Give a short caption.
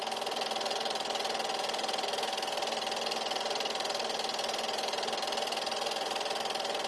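8mm film projector running: a steady mechanical whir with a constant hum that does not change.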